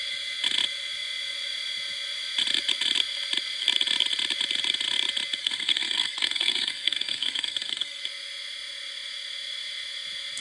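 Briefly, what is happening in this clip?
Conner Peripherals CFS1621A (Seagate ST31621A) 3600 RPM hard drive spinning with a steady high whine.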